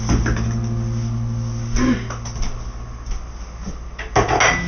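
Scattered kitchen clatter: a few sharp knocks and clicks from handling things at the counter, the loudest cluster near the end, over a faint low hum that fades out partway through.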